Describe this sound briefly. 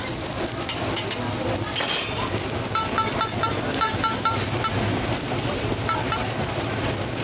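Hotteok (Korean sweet pancakes) frying in oil on a flat steel griddle, a steady sizzle.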